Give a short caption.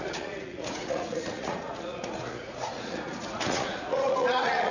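Shouting and calls from the people around a sparring mat, with several sharp slaps of gloved punches and padded kicks landing.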